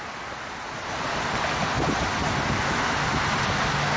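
Highway traffic going past, a steady road noise that grows louder about a second in, with wind buffeting the microphone.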